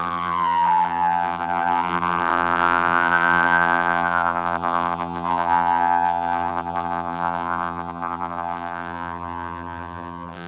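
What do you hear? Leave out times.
Police car sirens wailing in slow rising and falling sweeps.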